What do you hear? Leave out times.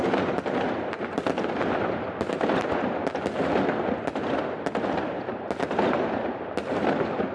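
Fireworks going off without a break.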